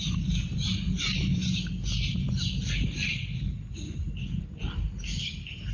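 Macaque chewing and biting a ripe mango, with wet smacking at about three chews a second that slows after about four seconds.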